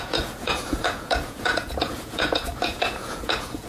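Rolling pin working pie dough on a bench, giving an irregular run of light clicks and knocks, about three a second.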